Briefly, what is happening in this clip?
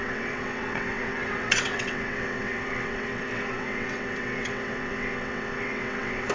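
Steady electrical hum, with a few sharp metallic clicks and taps from a screwdriver and screw on the PC case's slot bracket as a graphics card is screwed down.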